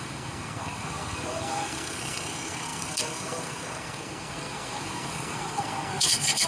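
Metal cooking utensils clinking and knocking against a metal pot and wok in a quick run near the end, with a single sharp click about halfway through. A steady low rumble runs underneath.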